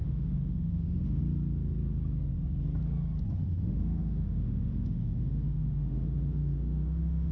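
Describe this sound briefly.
Polaris RZR side-by-side engine running at low revs, its pitch rising and falling as the throttle is worked over rough ground.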